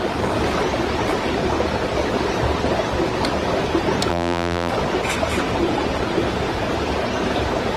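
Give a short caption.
Steady rushing of a stream flowing over rocks, with a few sharp clicks.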